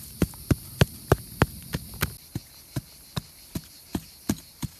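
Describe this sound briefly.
Water pouring from a plastic jerrycan onto loose soil.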